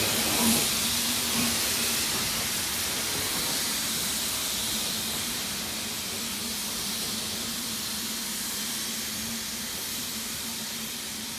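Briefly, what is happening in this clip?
Steam train hauled by BR Standard Class 4 4-6-0 No. 75069 passing and drawing away: a steady hiss of steam and a low hum from the rolling coaches, fading slowly.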